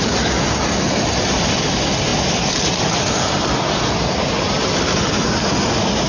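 Steady low outdoor rumble, with a brief click about three seconds in.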